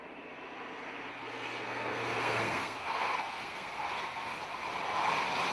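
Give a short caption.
InterCity 125 High Speed Trains with Class 43 power cars passing at speed.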